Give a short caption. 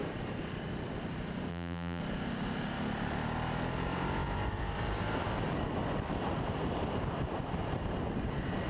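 Ducati Multistrada Pikes Peak's 1198 cc L-twin engine running under way, its revs rising and falling repeatedly through the bends, with wind rushing over the microphone.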